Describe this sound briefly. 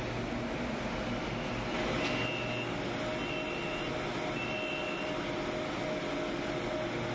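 A BTS Skytrain stands at the station platform with a steady mechanical hum.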